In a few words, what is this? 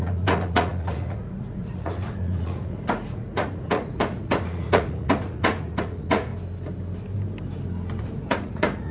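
scooter bodywork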